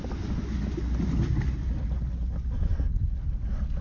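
Wind buffeting the camera's microphone as a loud, steady low rumble, with a few faint small knocks over it.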